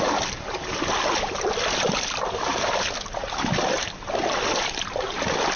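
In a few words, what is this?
wading footsteps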